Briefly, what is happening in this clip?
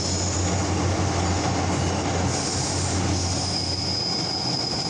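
MTR M-Train electric metro car heard from inside while running through a tunnel: a steady rumble of wheels on rail and a low hum.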